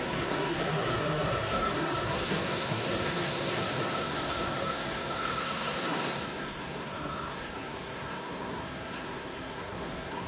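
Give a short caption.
Wave soldering machine running with a steady mechanical hum and two faint steady tones.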